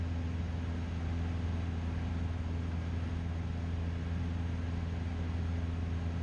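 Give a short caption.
Cessna 172's piston engine and propeller droning steadily in flight, heard from inside the cabin, with a low, even hum and a hiss of air over the airframe.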